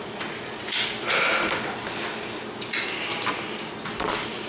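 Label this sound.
keyboard handling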